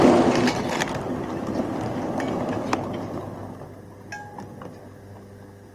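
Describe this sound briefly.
Model railway train running past on its track.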